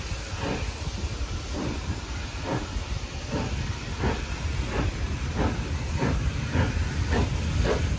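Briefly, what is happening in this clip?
Steam locomotive pulling away, heard from a carriage window.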